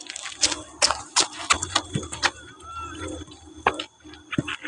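Footsteps on the artificial turf of an indoor cricket net: a run of sharp, irregular taps, with a faint hum underneath.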